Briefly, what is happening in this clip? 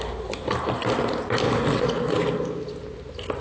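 Wet crackling and crunching clicks as a black scorpion chews into a giant centipede's head.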